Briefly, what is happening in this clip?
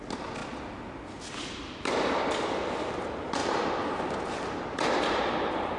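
Tennis rally.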